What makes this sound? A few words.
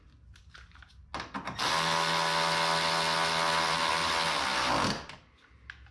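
electric ratchet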